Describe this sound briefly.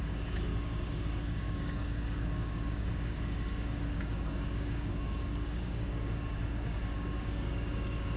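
CAT asphalt paver's diesel engine running steadily.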